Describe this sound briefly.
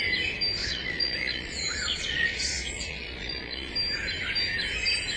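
Many songbirds chirping and singing over a faint steady background hiss. It is a looped nature-ambience recording.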